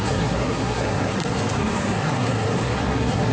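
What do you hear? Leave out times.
Cabin noise of a 2008 Mercedes-Benz Citaro O 530 city bus under way.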